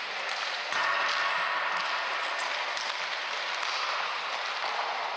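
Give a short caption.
Ice-rink practice sounds: skate blades scraping and carving the ice in a steady hiss, with frequent short, sharp clacks of sticks and pucks echoing around the arena.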